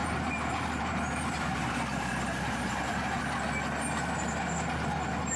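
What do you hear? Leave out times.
Komatsu D41PX crawler bulldozer's diesel engine running steadily under load, with the clinking and clatter of its steel tracks as it pushes red gravel.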